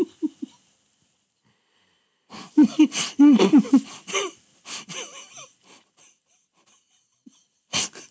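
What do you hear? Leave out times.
A man laughing uncontrollably in fits.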